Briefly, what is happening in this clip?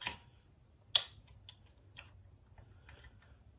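Scattered clicks and light metal knocks from hand tools working at the underside of a pit bike's engine.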